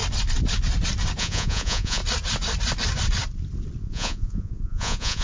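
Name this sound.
hand saw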